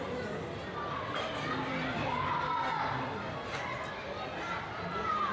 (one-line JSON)
{"title": "Children playing in schoolyard, Istanbul", "date": "2010-02-10 15:23:00", "description": "sounds of many children playing in a schoolyard", "latitude": "41.01", "longitude": "28.97", "altitude": "50", "timezone": "Europe/Tallinn"}